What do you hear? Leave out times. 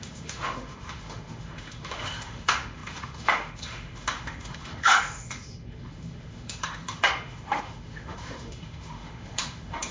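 A metal spoon and stirring rods clinking and scraping against glass beakers in irregular quick taps while thick slime mixture is stirred. A low steady hum lies underneath.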